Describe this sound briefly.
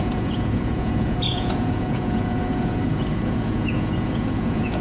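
Steady, high-pitched insect chorus trilling without a break.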